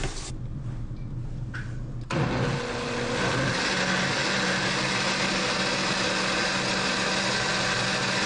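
Countertop blender running on cooked crabapples and apples, skins and seeds included, grinding them into a purée for apple butter. The motor starts about two seconds in, settles into a steady whir and stops near the end.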